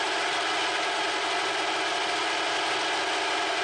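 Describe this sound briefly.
Metal lathe running with its tool cutting a round bar, a steady whine of several tones.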